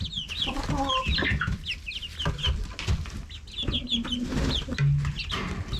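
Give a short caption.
Chickens clucking, with many short high cheeps from the young pullets, plus scattered sharp clicks.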